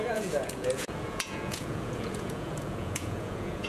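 Eggs being cracked on the rim of a stainless steel bowl: a few sharp, irregular taps, over background voices.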